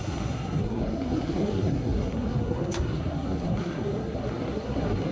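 Ocean swell washing and surging against the rock ledge below, with wind buffeting the microphone. A single sharp click about three seconds in.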